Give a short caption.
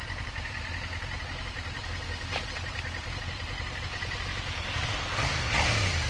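Yamaha YZF-R6's 600 cc inline-four engine running at low road speed.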